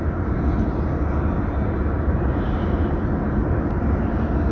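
Steady road and engine noise inside a car cruising at about 60 km/h, with a low rumble and a faint engine hum.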